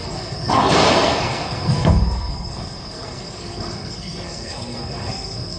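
Racquetball play in an enclosed court: a loud burst about a second in, then a sharp crack of the ball being struck or hitting a wall about two seconds in, with a hollow booming ring from the court after it. A faint steady high-pitched whine sits underneath.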